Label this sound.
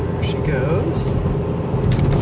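car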